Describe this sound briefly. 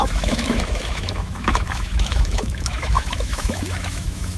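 Water trickling and splashing, with many small scattered clicks and a steady low rumble underneath.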